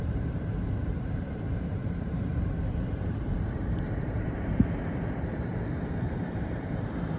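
Steady low engine rumble of heavy demolition machinery, with a few faint ticks and one short knock about four and a half seconds in.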